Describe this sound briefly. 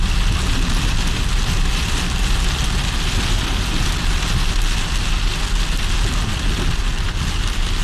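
Heavy rain beating on a moving car's roof and windscreen, heard from inside the cabin as a steady hiss, over the low rumble of the car's road and engine noise.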